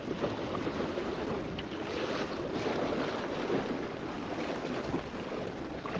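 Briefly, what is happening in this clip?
Steady rushing of waves and surf washing against a jetty, with wind blowing on the microphone.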